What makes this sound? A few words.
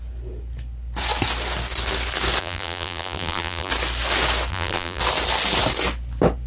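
bubble wrap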